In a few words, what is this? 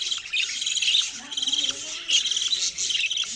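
budgerigar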